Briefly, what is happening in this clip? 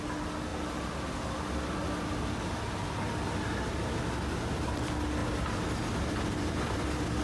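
Escalator running.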